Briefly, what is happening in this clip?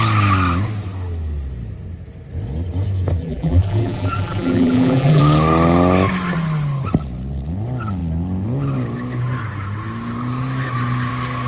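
A Toyota Cressida drift car with a swapped 3S-GTE turbocharged four-cylinder engine revs up and down through repeated drifts. Its rear tyres squeal in several long spells as it slides.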